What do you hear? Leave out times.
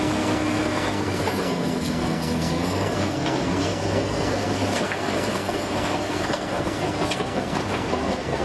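Komatsu D61PXi-23 crawler dozer's diesel engine running steadily while it moves, its steel tracks clattering.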